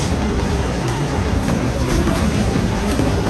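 Footsteps on pavement, about one a second, over a steady low hum of street ambience.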